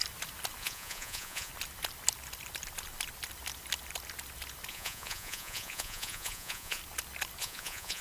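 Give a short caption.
Kangaroo lapping water from a trough, a steady run of quick wet clicks, with a few low thumps now and then.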